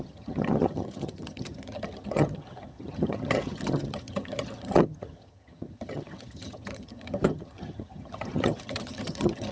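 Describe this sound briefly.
Single sculling boat being rowed at race pace, heard from on board.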